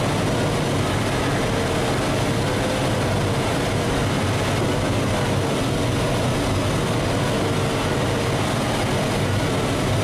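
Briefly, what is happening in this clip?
Steady rush of air over the canopy inside an ASK 21 glider's cockpit in flight, with no engine.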